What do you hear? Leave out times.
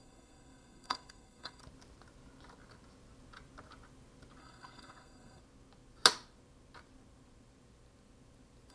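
Razor craft knife cutting through paper: scattered light clicks and taps.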